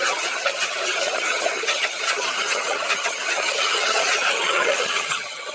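Bangladesh Railway intercity passenger coaches rolling past close by: a steady rumble of wheels on rails with quick, irregular clicks of wheels over rail joints. It fades near the end as the last coach goes by.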